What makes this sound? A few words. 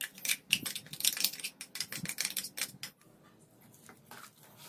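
spoon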